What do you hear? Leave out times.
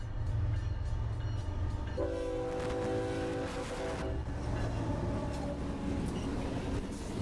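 Freight locomotive's air horn sounding a chord of several notes in separate blasts.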